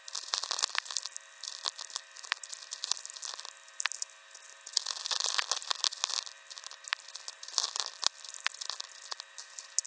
Aukstagiriai, Lithuania, VLF in sand career
standing with VLF receiver in hand on the highest place of sand career..some usual atmospherics and one tweaker